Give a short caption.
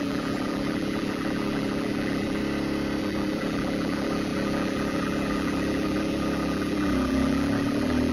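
Westinghouse WH2200iXLT inverter generator's 79cc engine running steadily in efficiency mode under a heat-gun load.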